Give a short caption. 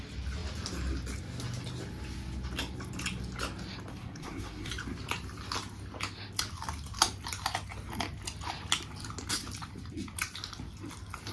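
A person eating mutton curry close to the microphone: chewing and biting into mutton chop, with many irregular, close wet clicks of the mouth and teeth.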